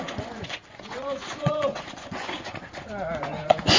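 Players' voices calling out during handball play, mixed with footsteps and knocks of the ball on the court. A sharp, loud hit comes near the end.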